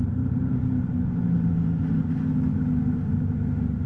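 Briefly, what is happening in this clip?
Tige 22ve wake boat's inboard engine running steadily at wakesurf speed, about 12 mph, with water rushing and churning in the wake behind the stern.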